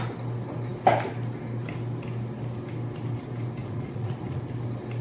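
Small clicks and taps of a wire and screwdriver being worked at the screw terminals of plastic contactors, with one sharper knock about half a second in, over a steady low hum.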